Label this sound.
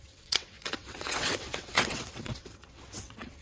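plastic wrapping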